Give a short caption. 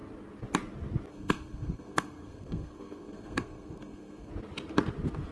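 LOZ mini plastic building bricks clicking as they are pressed onto a baseplate's studs: about seven sharp snaps at irregular intervals.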